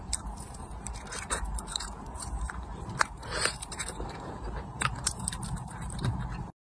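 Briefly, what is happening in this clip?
Close-up eating sounds of sauce-glazed fried chicken being bitten and chewed: a run of short, sharp crunches and chewing clicks over a low steady hum.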